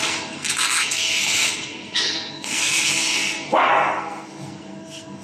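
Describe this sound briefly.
TIG welding on a stainless steel tube frame: several bursts of hissing as the torch's arc and shielding gas start and stop.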